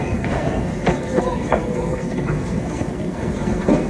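A utensil stirring thick cake batter in a glass mixing bowl: soft wet churning with a couple of light clicks of the utensil against the glass.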